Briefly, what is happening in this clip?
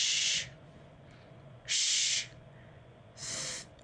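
A voice sounding out isolated consonant sounds for phonics practice: a short 'ch', a clipped 'k' and a long hissed 'sh'.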